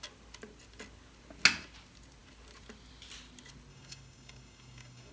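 Light, irregular metal clicks and ticks from fingers working a tiny screw and a finger guard at the presser foot of an industrial sewing machine, with one sharper click about one and a half seconds in.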